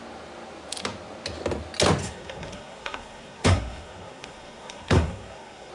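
A few light clicks, then four sharp knocks about a second and a half apart: objects, among them a handheld multimeter, being handled and set down on a wooden workbench.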